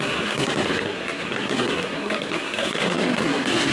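Many fireworks and firecrackers going off at once across a city: a dense, continuous crackle of overlapping bangs and pops with no break.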